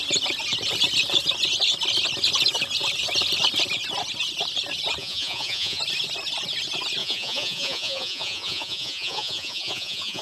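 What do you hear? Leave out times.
A brood of young chicks peeping nonstop.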